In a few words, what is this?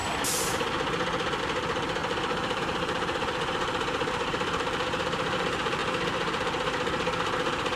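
fire engine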